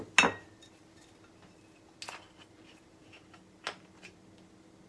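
A frying pan set down on a gas stove's metal grate: one sharp metallic clank with a brief ring about half a second in, then two lighter knocks of the pan being handled.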